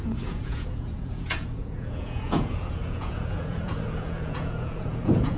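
Elevator car running: a steady low hum, with a couple of short knocks, the louder one about five seconds in.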